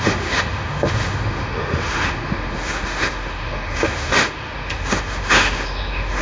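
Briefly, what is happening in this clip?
Knife slicing cooked meat on a wooden cutting board, the blade knocking against the board at irregular intervals.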